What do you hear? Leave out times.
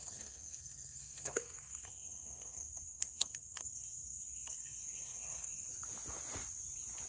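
Steady high-pitched insect chorus of riverside crickets or cicadas.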